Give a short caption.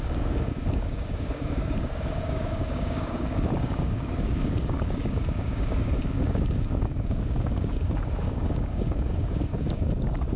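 Kawasaki KLR650's single-cylinder four-stroke engine running under way on a dirt track, buried in heavy wind buffeting on the microphone.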